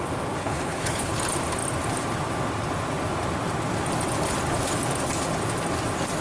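Inside a car's cabin while driving slowly: a steady low rumble of engine and tyres on the road, with a few light ticks.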